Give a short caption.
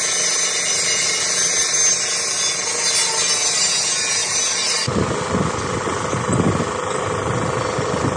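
Compressed-air paint spray gun hissing steadily as it sprays paint onto a truck cab.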